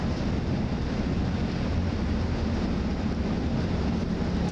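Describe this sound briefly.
Cabin noise inside a Hyundai Universe Xpress Noble coach at highway speed: a steady drone of diesel engine and road noise with a low engine hum.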